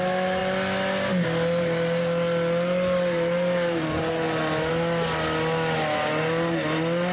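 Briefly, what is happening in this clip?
Red Renault hatchback's engine held at high revs while its driven tyres spin in a burnout, with the hiss of spinning rubber.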